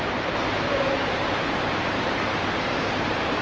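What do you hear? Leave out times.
Steady rush of water in a river lock chamber: an even hiss that neither rises nor falls.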